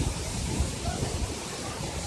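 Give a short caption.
Waterfall rushing steadily into a pool, a dense hiss of falling water. Low, uneven rumbles of wind buffeting the phone's microphone come and go over it.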